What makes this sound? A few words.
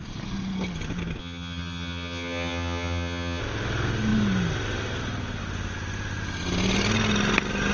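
boat motor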